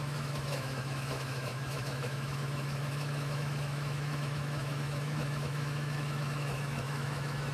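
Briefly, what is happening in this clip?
Oster countertop blender motor running on its low puree setting, blending roasted red peppers into a thick puree.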